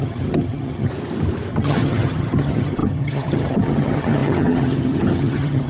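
Kayak paddle strokes splashing and small waves slapping against the hull while paddling out through shore break, with irregular splashes about once a second over a steady wash of water and wind on the microphone.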